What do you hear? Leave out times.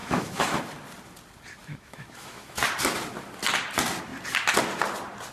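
Bubble wrap popping and crinkling under a man crawling over it on hands and knees.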